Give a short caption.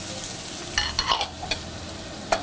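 Chopped onions sizzling as they fry in hot oil in a pan, a steady hiss.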